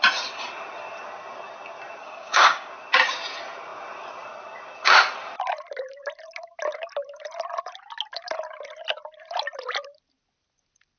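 Five sharp knocks of a kitchen knife against wooden bowls as cubes of tofu are slid off the blade into them. They are followed by a softer stretch of light clicks and a trickle of liquid being poured into a bowl, its pitch rising and then falling, which stops abruptly near the end.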